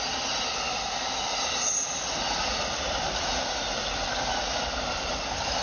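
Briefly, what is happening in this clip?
Amtrak Auto Train passing through the station at speed without stopping.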